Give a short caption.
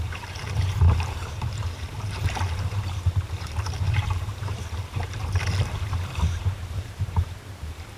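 Choppy water slapping and splashing against a kayak's hull, with wind rumbling on the microphone. Irregular splashes sound throughout, none standing out much above the rest.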